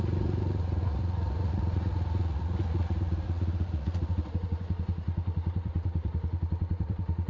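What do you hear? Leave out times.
Motorcycle engine running as the bike is ridden, a steady low pulsing note heard from the handlebars.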